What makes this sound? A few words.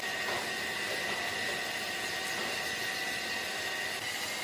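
lathe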